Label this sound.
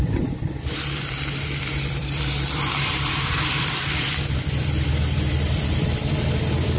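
frying steak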